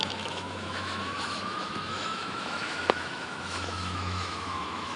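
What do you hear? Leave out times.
A distant siren.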